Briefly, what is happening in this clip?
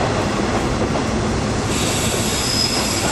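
Vintage passenger coach running on the rails, heard from inside the car: a steady rumble of wheels and running gear.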